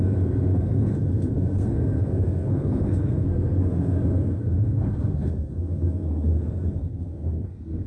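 Nankai Airport Line train interior: loud, steady low rumble of the wheels on the rails, with faint clicks, fading away over the last second or two as the train slows on its approach to the station.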